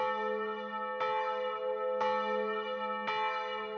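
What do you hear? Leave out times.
Two swinging bronze church bells ringing together: a large 550 kg bell tuned to A and a small 30 kg bell tuned to E, both swung by linear motor drives. Their strokes come in a steady, regular train over a continuous ringing hum.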